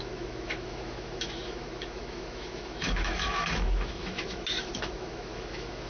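Soldering iron and tools handled at a workbench: a few light clicks, then a brief clattering rattle about halfway through and a couple of sharp clicks after it, over a steady low hum.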